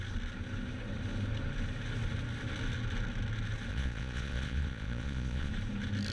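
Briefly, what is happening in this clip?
Joyner 1100 Sand Viper sand rail's engine running under load while driving over sand, with wind noise on the microphone.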